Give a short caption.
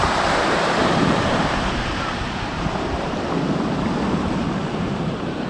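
Sea surf breaking and washing up a pebble beach.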